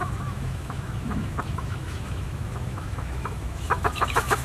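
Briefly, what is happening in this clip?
Chickens clucking in the background.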